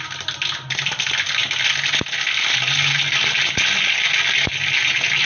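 Vegetables sizzling in a steel kadhai, a dense steady hiss, with a metal spatula knocking against the pan about four times.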